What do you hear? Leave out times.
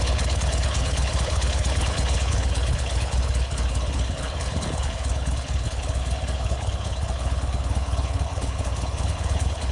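Buell XB9S Lightning's air-cooled 984 cc V-twin idling steadily, heard close up.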